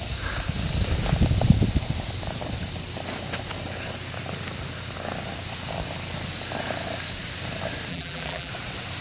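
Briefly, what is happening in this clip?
Domestic cat purring steadily while being stroked.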